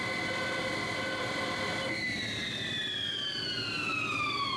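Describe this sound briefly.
Haas TL4 CNC lathe spindle drive whining steadily at 250 RPM.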